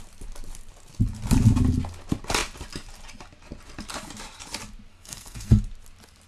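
Plastic shrink-wrap torn and crinkling off a cardboard trading-card hobby box, then the box opened and the wrapped card packs handled with crackling and rustling. A sharp thump comes near the end.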